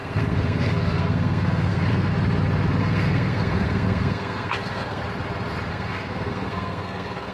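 Golf cart running while it rolls along, its motor noise louder for about four seconds and then easing back to a steady hum. A short sharp squeak sounds about four seconds in.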